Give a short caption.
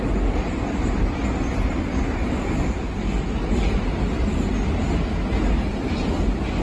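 Interior sound of a Moscow metro 81-740/741 articulated train running.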